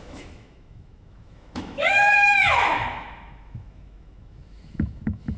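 A young karateka's kiai during a kata: one loud, high-pitched shout about one and a half seconds in, held for just under a second and then falling off. A couple of sharp snaps come at the start and a few light knocks near the end.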